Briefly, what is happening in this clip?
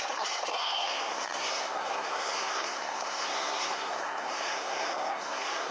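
Wind buffeting the microphone over lapping water.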